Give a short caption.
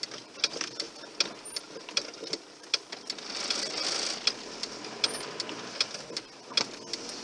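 Car driving, heard from inside the cabin.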